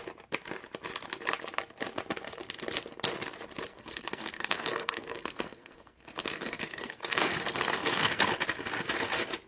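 Paper envelope being torn open and unfolded by hand, rustling and crinkling, then louder crinkling of a clear plastic sleeve in the second half.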